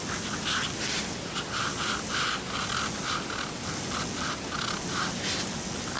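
Pen scratching on cardstock paper, writing a short handwritten message in quick, uneven strokes, with one sharper tick near the end.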